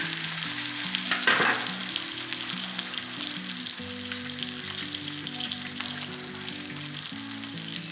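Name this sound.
frying fish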